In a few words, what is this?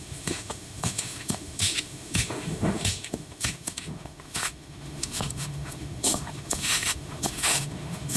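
chopping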